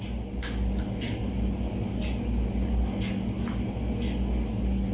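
A steady low background hum with a few faint, light clicks, spaced about a second apart, of a metal spoon against a plastic mixing bowl as ginger-garlic paste is scooped into it.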